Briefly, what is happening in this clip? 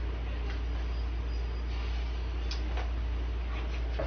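Steady low hum of room background noise.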